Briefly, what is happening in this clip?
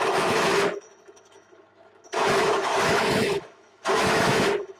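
Pedestal drill press boring a 25 mm toothed cutter dry into the cast-iron exhaust port outlet of an AM6 cylinder barrel, fed down slowly in repeated bites.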